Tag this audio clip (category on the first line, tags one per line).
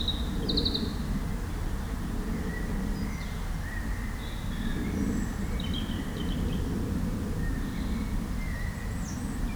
Soundscapes > Nature
field-recording
natural-soundscape
meadow
soundscape
alice-holt-forest
nature
phenological-recording
raspberry-pi